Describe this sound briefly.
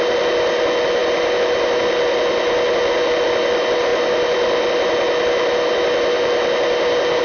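Helicopter in flight: a loud, steady drone of turbine engine and rotors, with several high whining tones that hold constant pitch.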